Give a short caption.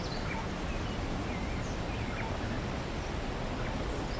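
Steady rush of a waterfall and the white water of the rocky stream below it, with a few short, faint bird chirps scattered through it.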